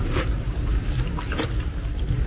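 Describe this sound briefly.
Guinea pig chewing a piece of strawberry: faint, irregular soft crunching and nibbling.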